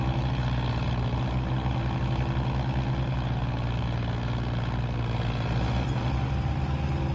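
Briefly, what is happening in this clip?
Tractor diesel engines revved to full throttle and pulling hard against each other in a tug-of-war.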